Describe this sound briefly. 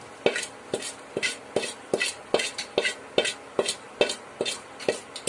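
Taro root pieces sizzling in oil in a kadai as a ladle stirs them.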